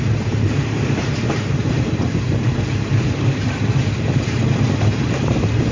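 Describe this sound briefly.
State Railway of Thailand passenger train running along the track, heard from one of its own coaches at an open window: a steady low rumble of wheels and carriages, with wind on the microphone.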